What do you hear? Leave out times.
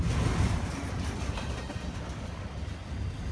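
Empty intermodal well cars of a freight train rolling past close by.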